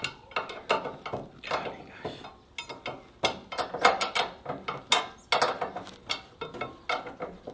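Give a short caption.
Spanner tightening a nut on a honey extractor's leg bolt.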